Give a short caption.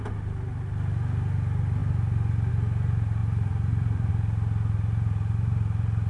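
Can-Am Spyder F3's three-cylinder engine running under way, with wind noise.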